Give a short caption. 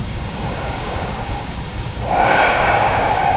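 A woman breathing audibly while holding downward dog in a yoga flow: two long, slow breaths.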